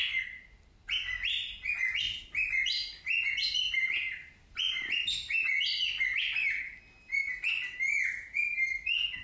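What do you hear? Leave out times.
Young grey cockatiel singing.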